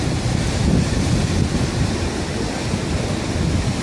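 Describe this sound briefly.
Sea surf surging through a rocky channel and spilling off the rock ledges: a continuous rushing wash with a heavy low rumble. Wind buffets the microphone throughout.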